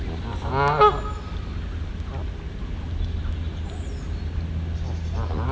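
Geese honking: two short honks, one about a second in and another near the end, over a steady low rumble.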